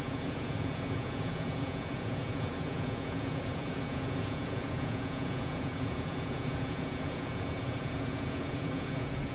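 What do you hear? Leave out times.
Minneapolis Moline corn sheller running steadily under load, shelling ear corn, together with the steady drone of a tractor engine.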